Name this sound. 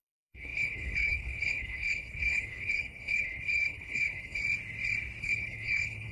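chirping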